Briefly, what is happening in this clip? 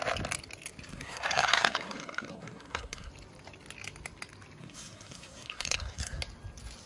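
Several kittens crunching dry cat kibble, a steady run of small crisp crunches and clicks.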